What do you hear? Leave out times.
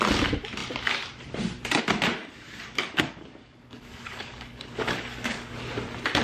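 Cardboard box being pulled open and unpacked: irregular rustling and crinkling of cardboard flaps and packing paper, with scrapes and a few sharp knocks.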